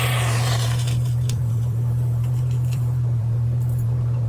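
A short hiss that fades over about a second as a small broken-off nib is lit in a candle flame, followed by a few faint clicks, over a steady low hum.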